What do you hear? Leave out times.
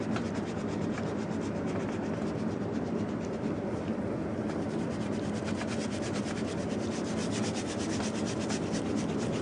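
An orange colouring stick rubbing back and forth on paper as an area is shaded in, a steady rustle of quick strokes.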